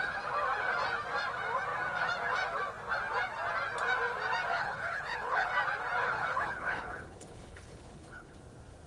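A flock of geese honking, many overlapping calls at once, fading out with a couple of seconds to go.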